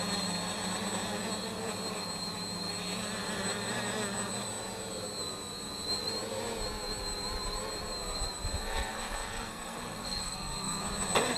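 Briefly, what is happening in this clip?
Small homemade 3D-printed quadcopter's electric motors and propellers buzzing, the pitch wavering as the throttle changes.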